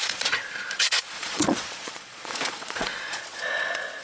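White adhesive foot tape being pulled off its roll and torn: two sharp short rips about a second in, then soft handling and rustling as the strip is pressed onto a silicone practice foot.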